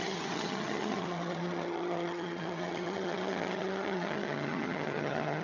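Engines of two open-wheel single-seater race cars running hard as they drive through a corner at racing speed. The engine notes hold fairly steady and loud throughout.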